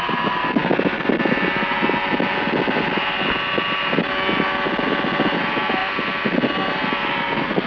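FlightStar single-seat ultralight's engine and propeller running steadily in flight, with irregular buffeting of wind on the microphone.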